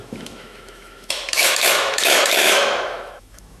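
Graco TC Pro cordless handheld airless paint sprayer triggered for a test spray: its pump runs with a hiss of atomizing paint for about two seconds, starting a little over a second in and then fading out.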